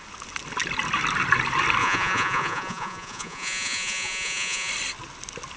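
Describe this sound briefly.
Scuba diving heard underwater through a camera housing.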